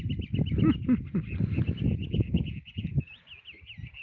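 A bird calling with rapid, repeated high chirps that turn into wavy, warbling notes in the second half. Underneath is a loud, uneven low rumbling noise that eases off after about three seconds.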